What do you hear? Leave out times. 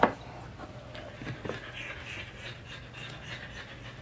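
Scattered light clicks and knocks of small plastic toy figures and dollhouse furniture being picked up and set down on a wooden shelf, over a faint steady hum.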